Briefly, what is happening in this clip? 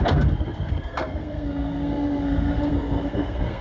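Scania P310 CNG garbage truck running at the rear loader, its engine and hydraulics giving a hum that rises and falls in pitch.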